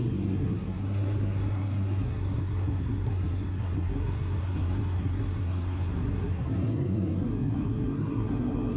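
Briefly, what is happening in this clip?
Harley-Davidson V-twin motorcycle engine running while riding along a road.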